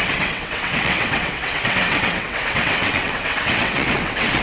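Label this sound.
train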